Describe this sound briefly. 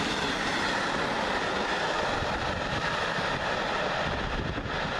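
Freight train of covered steel-coil wagons rolling past close by at speed: a steady loud rush and rumble of wheels on rail.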